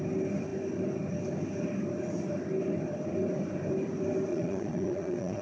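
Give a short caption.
Steady hum of a shop's cooling machinery, with a few held tones over a low rumble.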